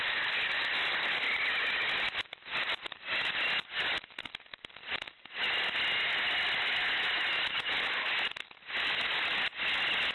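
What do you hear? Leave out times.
Radio-controlled motorcycle running, heard through its shaking onboard camera: a loud rattling noise with a motor whine that rises and falls in pitch. The sound cuts out and comes back again and again in short, irregular gaps.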